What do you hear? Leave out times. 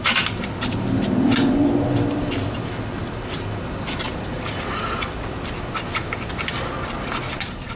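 Stiff insulating slot papers being handled and pushed into the steel slots of an electric motor stator, with irregular crisp scrapes, rustles and clicks as the paper drags through the slots.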